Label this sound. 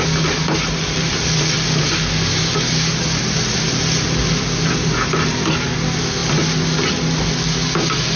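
frying pan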